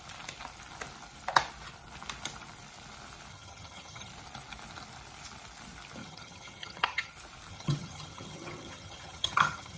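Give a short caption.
Scattered light clicks and taps as seasoning containers and a measuring spoon are handled, about six sharp ones spread through, over a faint steady hiss.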